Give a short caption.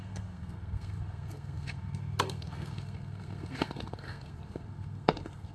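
Toddlers playing with a plastic tee-ball set: scattered sharp taps and knocks of plastic against plastic and concrete, with brief bits of child babble.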